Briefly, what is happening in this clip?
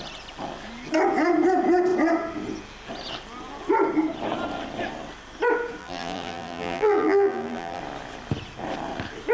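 Presa Canario puppy barking in about six short bouts while it tugs on a cloth toy: play barking.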